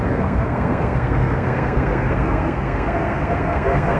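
Steady rushing noise of seawater washing around rocks along the shore, with wind, and a faint low hum underneath.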